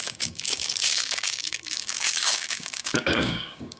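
Clear plastic wrapping crinkling and tearing as it is peeled off a new tube mod by hand, dense and continuous, dying away about three and a half seconds in.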